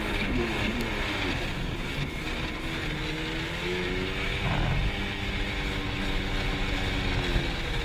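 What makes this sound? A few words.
jet ski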